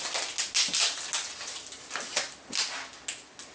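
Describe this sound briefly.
A disposable syringe's plastic and paper wrapper being torn open and handled.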